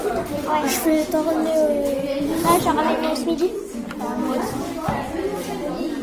Leforest, France - Classe des CM2, Ecole Jean Rostand
Bruits de la classe des CM2 de Mme Monnier. Les élèves préparent leurs exposées et travaillent sur l'enregistrement de bruits pour un livre audio.
Sounds of the CM2 class of Mrs Monnier. Pupils are working on their exposes and the recording of sounds for an audio book.